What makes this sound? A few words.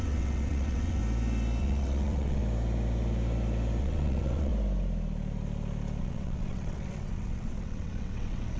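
tractor engine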